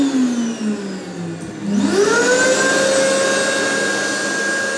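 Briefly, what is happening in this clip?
Electric blower motor running with a steady whine over rushing air.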